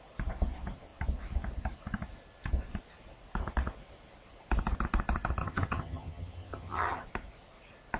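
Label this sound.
stylus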